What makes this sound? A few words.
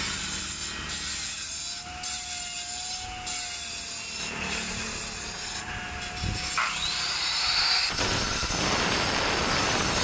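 angle grinder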